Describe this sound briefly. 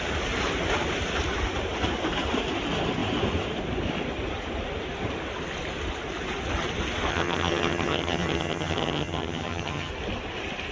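Small sea waves washing and lapping against large rocks of a boulder breakwater, a continuous wash of water that swells and eases.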